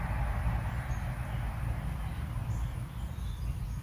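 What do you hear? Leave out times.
Outdoor garden ambience.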